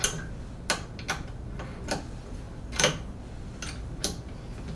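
Irregular sharp plastic clicks and small knocks, about seven, as a Bowden tube is worked out of the push-fit coupler on top of an Ender 3 Max's stock hot end.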